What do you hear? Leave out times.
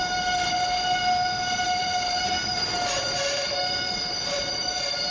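Freight train's cars of blue waste containers rolling past, the steel wheels squealing in a steady high ring of several tones.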